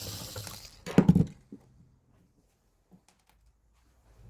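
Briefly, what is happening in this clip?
Plastic instrument cluster housing and circuit board being handled on a workbench.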